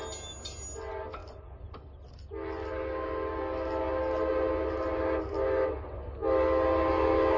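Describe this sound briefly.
Locomotive air horn sounding a series of chord blasts, some short and some long, over the low rumble of the train.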